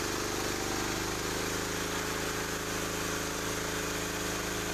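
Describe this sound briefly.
Portable band sawmill running as its saw head cuts along a log, a steady machine drone.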